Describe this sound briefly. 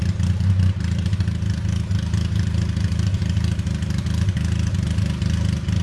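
Straight-piped twin-turbo 3.8-litre flat-six of a Singer DLS Turbo running at a steady idle with a deep rumble.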